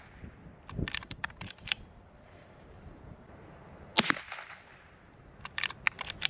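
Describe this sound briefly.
Henry Golden Boy .22 LR lever-action rifle firing single shots. Between shots comes a quick run of metallic clicks as the lever is worked to eject and chamber the next round.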